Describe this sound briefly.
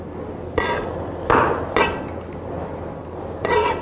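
Chef's knife rough-chopping mushrooms on a plastic cutting board: a series of irregularly spaced sharp knocks as the blade hits the board.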